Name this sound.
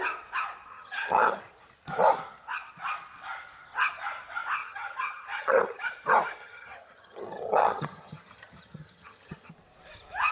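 dog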